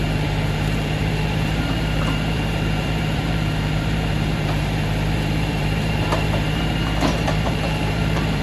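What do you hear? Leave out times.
LS XR3135 compact tractor's diesel engine running steadily while its backhoe digs out stumps and roots, with a few short knocks along the way.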